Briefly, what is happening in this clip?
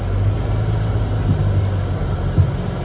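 A car rolling slowly, heard from inside the cabin as a steady low rumble, with a few irregular knocks as the tyres cross the loose wooden planks of an old truss bridge deck.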